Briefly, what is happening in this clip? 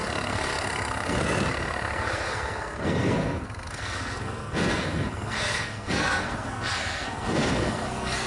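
An ATV engine running steadily.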